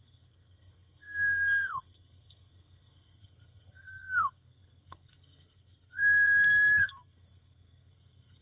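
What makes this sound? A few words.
whistling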